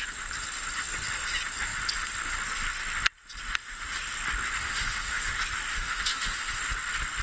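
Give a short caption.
Wind rumble and hiss on a GoPro camera strapped to a running dog's back, with uneven jolts and buffeting from its movement.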